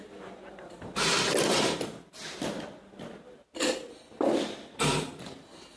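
Stainless-steel cocktail shaker tins and bottles being handled: a string of sharp metal knocks and clatters, each fading quickly, the loudest and longest about one and a half seconds in.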